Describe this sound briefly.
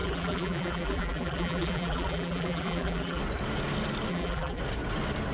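Shay geared steam locomotive SL-31 running, heard up close at its truck: the bevel gears, drive shaft and wheels on the rails make a steady, dense mechanical clatter.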